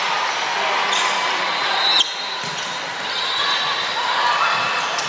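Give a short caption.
Volleyball rally in a large, echoing gym: ball contacts and shoe squeaks on the hardwood over a steady din of voices in the hall.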